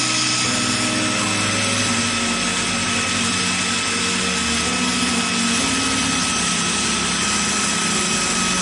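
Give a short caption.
Electric drill spinning a small wire cup brush against a rusty steel blade, scouring off rust: a steady high motor whine over a rough scratching hiss.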